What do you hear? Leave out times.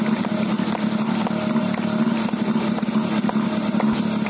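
PS 8 portable fire pump's engine idling steadily, a constant low hum with a light ticking.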